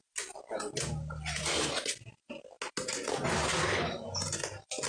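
Farrier's hand tool scraping the underside of a horse's hoof held between his knees: two longer scraping stretches, about a second in and again about three seconds in, with a few sharp clicks between.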